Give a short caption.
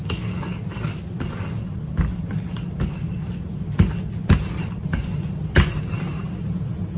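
Rolling pin working dumpling dough on a board, with a few sharp knocks at irregular intervals over a steady low hum.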